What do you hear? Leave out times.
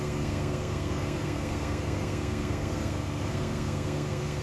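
Passenger boat's engine running at a steady pitch, heard on board during the crossing, over a constant rushing noise.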